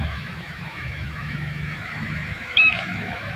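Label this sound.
kitten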